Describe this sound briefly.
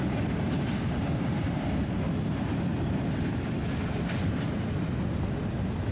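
Norfolk Southern intermodal freight train rolling past.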